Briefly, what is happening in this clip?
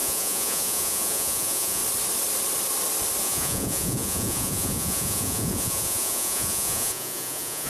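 Steam hissing steadily from ČSD class 464.2 'Rosnička' steam tank locomotive 464.202 standing in steam: a loud, high hiss.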